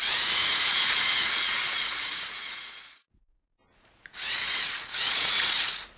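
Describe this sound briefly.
Lego Technic Power Functions tracked chassis driving: electric motor whine with a clattering of plastic gears and tracks. It runs in long stretches with brief stops.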